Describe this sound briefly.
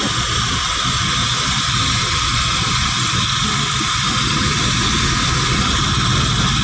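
Car engine and tyres running on a wet road, heard from inside the cabin.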